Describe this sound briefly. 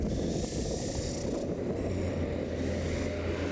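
Steady rumble of a vehicle driving on a snow-covered road.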